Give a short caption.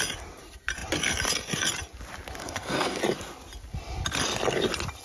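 Repeated, irregular pick strikes and scraping in stony ground, digging a deep hole down to a gold detector target that still gives a signal.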